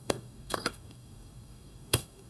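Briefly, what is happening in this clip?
Small plastic tub and its snap-on lid handled by hand: soft scraping rustles and light plastic clicks.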